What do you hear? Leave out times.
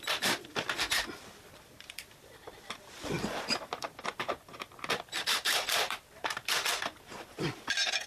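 Irregular clicks, clinks and rattles of metal hardware and hand tools being handled as parts are refitted to the side of a motorcycle, coming in several clusters.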